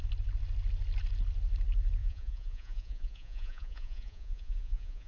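Polarcirkel boat under way on calm water: a steady low rumble with small splashes of water along the hull. It eases a little about two seconds in.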